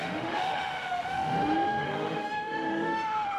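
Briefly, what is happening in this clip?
A car drifting.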